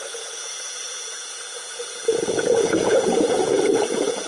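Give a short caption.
Underwater sound of scuba divers breathing.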